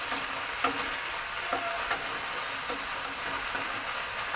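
Potato sticks sizzling steadily as they fry in mustard oil in a non-stick kadai, being stirred and turned with a spatula that scrapes lightly against the pan every second or so.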